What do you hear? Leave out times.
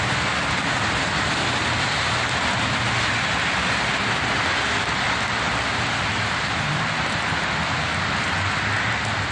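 Several metal-powder tube sparklers burning at once.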